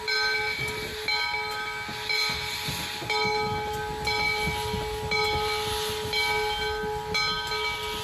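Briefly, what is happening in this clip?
U.S. Sugar steam locomotive No. 148, a 4-6-2, moving slowly and hissing steam.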